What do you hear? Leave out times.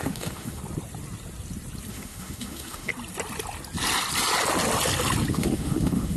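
Shallow water splashing and sloshing as bamboo polo fish traps are thrust down into it and waders move through it. The splashes come in several separate bursts.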